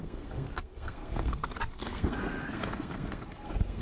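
Boots crunching through deep, cold snow in irregular steps, over a low rumble of wind on the microphone.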